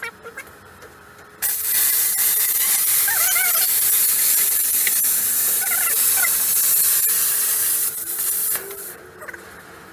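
Handheld plasma cutter cutting sheet steel along a straightedge: a loud, steady hiss of arc and air that starts abruptly about one and a half seconds in and stops about six seconds later, leaving a softer hiss.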